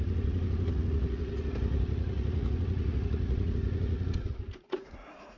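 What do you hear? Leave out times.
Yamaha Ténéré 700's parallel-twin engine running steadily at low revs.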